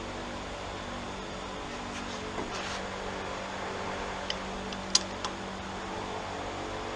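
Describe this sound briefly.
Torque wrench tightening exhaust riser bolts to 30 pounds on a Chevy 350 small-block marine engine. It gives a few short, sharp clicks over a steady background hum.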